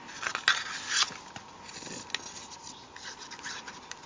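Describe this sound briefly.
Paper being handled: die-cut paper flowers and a butterfly slid and pressed onto a card stock card by fingers, with light rustling and rubbing and small clicks.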